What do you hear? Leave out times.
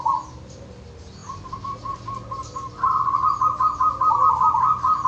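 A local zebra dove (perkutut) cooing.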